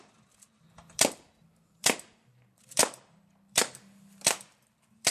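Tippmann Alpha Black paintball marker firing shot after shot, about eight sharp reports at uneven spacing, a little under one a second.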